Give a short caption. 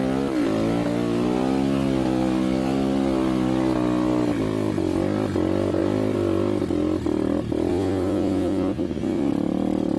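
Dirt bike engine revving up and down as it climbs a rough uphill trail, with occasional knocks from the ride.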